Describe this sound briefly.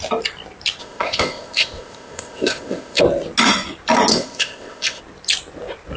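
A person chewing a mouthful of kale and sliced beef.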